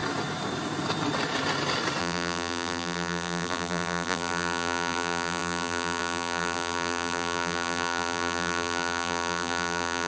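Electric countertop blender running steadily, puréeing pineapple, white radish and candlenuts with cold water into juice.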